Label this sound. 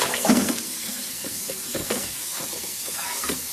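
faucet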